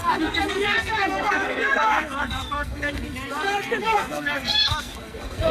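Several voices chattering and calling out over one another, with a high call about four and a half seconds in.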